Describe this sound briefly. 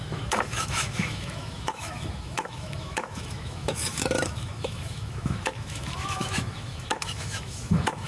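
Meat cleaver chopping roast pork on a round wooden chopping board.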